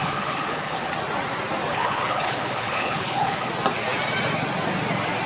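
A short, high call repeated about once a second, each call dipping slightly in pitch, over faint outdoor background noise. A single sharp click comes about three and a half seconds in.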